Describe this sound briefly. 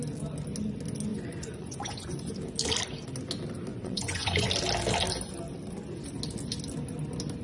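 Thin stream of tap water running into a stainless steel sink and a small metal bowl, a steady trickle and splash.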